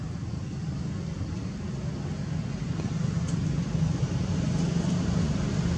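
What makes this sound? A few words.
engine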